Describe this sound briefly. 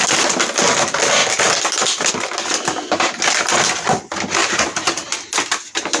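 Plastic toy packaging crinkling and rustling in rapid, irregular clicks as it is handled and torn open.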